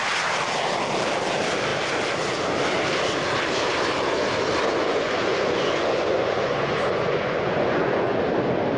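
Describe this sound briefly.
Harrier GR9A jump jet's Pegasus vectored-thrust turbofan at takeoff power as the jet lifts off and climbs away.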